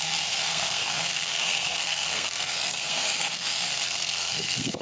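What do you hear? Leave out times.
Electric sheep-shearing handpiece on a flexible drive shaft, running steadily as its comb and cutter cut through the sheep's fleece.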